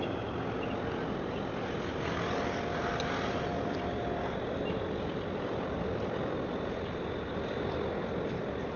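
Steady low engine rumble of a large ship and harbour tug working across open water, mixed with some wind noise on the microphone.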